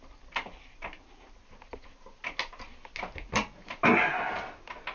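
Scattered small clicks and snips of wire strippers working electrical wire at a metal ceiling box. About four seconds in comes a louder rushing noise lasting about half a second.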